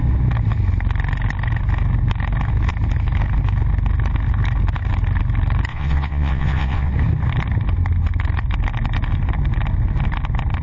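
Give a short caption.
ATV engine running steadily as the four-wheeler is ridden along a dirt trail, loud and close to the microphone.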